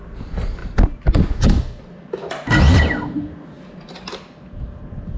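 Handling noise on a small FPV drone's onboard GoPro, with its motors not running: three sharp knocks in quick succession as it is set down on a hard tabletop, then a short scraping rustle and a few light clicks.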